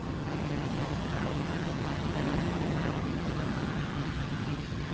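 Wind buffeting the microphone, a loud steady rumble, over the wash of surf on the beach.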